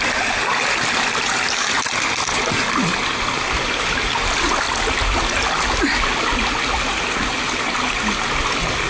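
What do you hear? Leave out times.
Shallow rocky stream running and trickling over stones, with occasional small splashes of water as people wade and work their hands through it.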